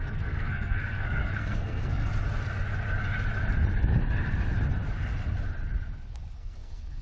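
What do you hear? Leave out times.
Steady low diesel engine rumble with a wavering whine above it, mixed with wind buffeting the microphone, from a tug pushing a self-unloading barge past at close range.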